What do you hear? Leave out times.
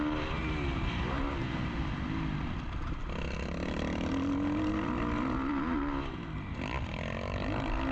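Motocross dirt bike engine heard close from a helmet-mounted camera, revving up and down over and over as the rider accelerates out of turns and backs off, the pitch rising with each pull.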